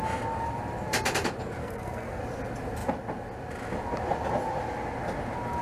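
A Toden Arakawa Line streetcar running along its track, heard from inside the cab: a steady rumble of wheels and motor with a faint high whine that rises slightly and then falls. A quick cluster of clicks sounds about a second in.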